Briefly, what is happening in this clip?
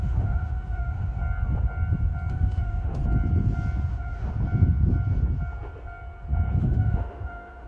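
Level-crossing warning bell ringing steadily in a repeating two-tone pattern while a Yōrō Railway electric train approaches.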